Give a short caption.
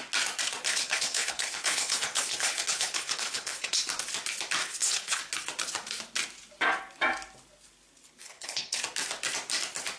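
A deck of oracle cards shuffled by hand.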